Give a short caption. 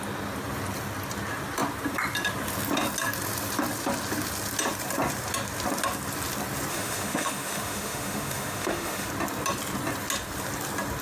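Sliced onions frying in oil and ghee in an aluminium pressure cooker, with a steady sizzle. A metal spatula stirs and scrapes against the pot, making frequent sharp clicks and taps.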